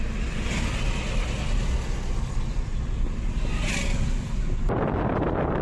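Steady low road and engine rumble inside a moving vehicle's cabin. About four and a half seconds in it cuts abruptly to loud wind buffeting the microphone.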